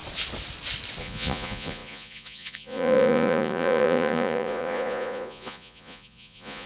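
Insects chirping steadily in a high buzz, and about three seconds in a loud, drawn-out animal call held at a steady pitch in two parts, which the men take for some woolly demonic monster.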